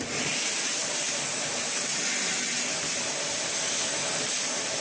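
Vacuum cleaner running steadily, sucking up dust through its hose nozzle; it starts right at the beginning.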